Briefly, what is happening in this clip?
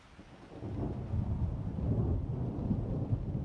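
Steady rain hiss.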